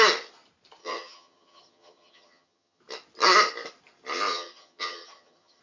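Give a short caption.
Rubber honking pig toy squeezed by a dog's jaws, giving about a dozen short honks in irregular bunches.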